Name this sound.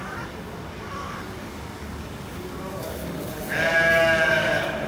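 sheep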